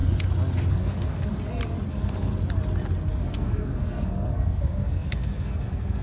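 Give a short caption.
Busy outdoor ambience: a steady low rumble with people's voices in the background and a few scattered sharp clicks.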